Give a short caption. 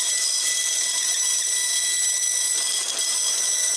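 Bandsaw running and cutting through a thick laminated wood block.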